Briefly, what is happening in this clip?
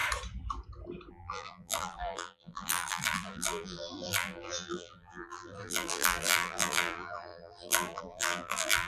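Computer keyboard and mouse clicking and tapping in quick, irregular runs over a low rumble, from working the sculpting software.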